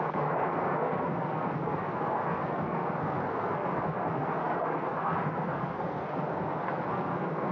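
Steady rushing noise of wind and sea waves, with a faint low hum underneath.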